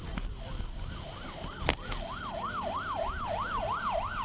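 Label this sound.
siren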